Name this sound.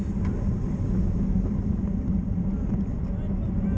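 wind noise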